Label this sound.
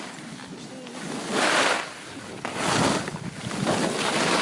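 skis on snow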